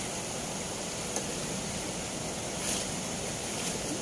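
Fast river water rushing out through a barrage's sluice gate: a steady, even rush of churning current.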